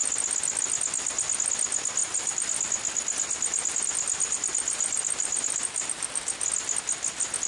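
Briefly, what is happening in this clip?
Cricket chirping.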